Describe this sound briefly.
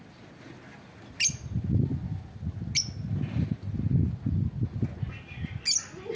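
Lovebirds giving short, sharp, high-pitched shrieks.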